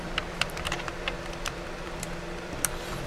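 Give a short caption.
Scattered small clicks and taps of hands handling the opened plastic radio case, its parts and a screwdriver on a workbench, over a steady low hum.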